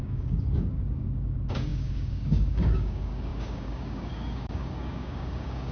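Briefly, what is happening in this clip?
Bus engine rumbling low and steady.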